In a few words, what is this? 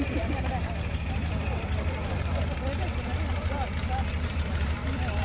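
race car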